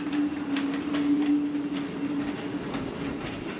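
Marine Travelift 75 BFMII boat hoist running: a steady whine with irregular clicking over it. The whine fades out about three seconds in.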